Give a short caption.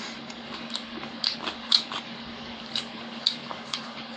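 Close-up eating sounds of a person chewing fried chicken and rice eaten by hand: wet chewing and lip smacks with many irregular sharp clicks, over a steady low hum.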